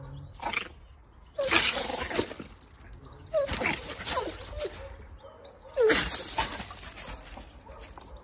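Dogs scuffling on loose gravel: three sudden noisy outbursts, about two seconds apart, each opening with a short, sharp bark.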